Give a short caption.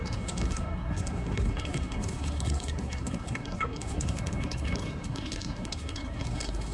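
Asian small-clawed otter chewing and biting raw fish, with a fast run of small wet clicks and smacks.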